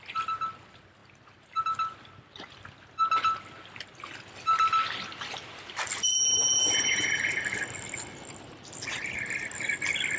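Waves washing against jetty rocks, with short bursts of a spinning reel being cranked about every second and a half in a stop-and-go retrieve. About six seconds in there is a sudden swish as the lure is cast, followed by line hissing off the spool.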